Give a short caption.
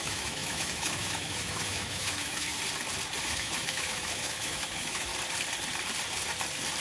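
Small garden fountain splashing: a steady, continuous rush of falling water.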